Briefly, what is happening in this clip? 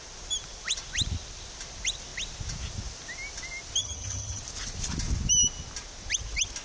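Birds chirping.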